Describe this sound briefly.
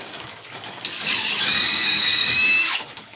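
Power drill boring pilot holes out all the way through a workbench top, one hole after another.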